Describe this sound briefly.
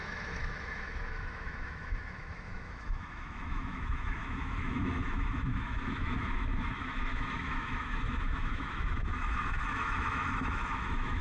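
Busy city traffic heard from a bicycle riding close behind a bus and cars: vehicle engines running over a steady low rumble.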